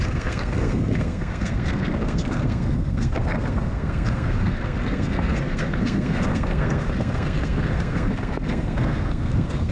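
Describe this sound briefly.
Enduro mountain bike descending a trail at speed: wind rushing over the microphone, with tyres running over dirt and a constant clatter and knocking of the bike's chain and suspension over rough ground.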